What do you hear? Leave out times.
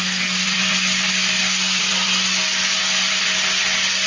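Electric angle grinder running at a steady speed while a small piece of wood is held against its spinning disc and ground to shape: a constant motor hum and whine under a steady grinding hiss.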